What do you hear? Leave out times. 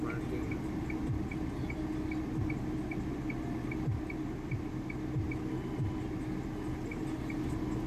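Van engine idling, heard from inside the cabin.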